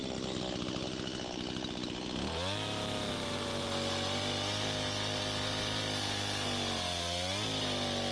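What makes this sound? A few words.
chainsaw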